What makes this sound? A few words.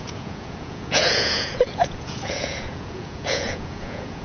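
animal call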